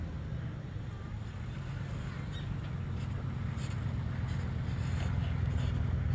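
Steady low rumble that grows a little louder toward the end.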